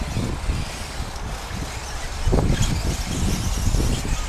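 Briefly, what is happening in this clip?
Radio-controlled 4x4 short-course trucks racing over a dirt track, their motors and tyres giving a scattered high whirring that comes and goes as they pass.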